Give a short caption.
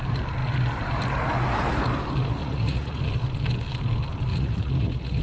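Steady low rumble of wind and road vibration picked up by a bicycle-mounted camera while riding.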